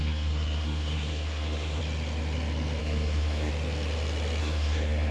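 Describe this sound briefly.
A passenger train of LHB coaches rolling past at low speed as it leaves the station: steady low rumble with wheel and rail noise.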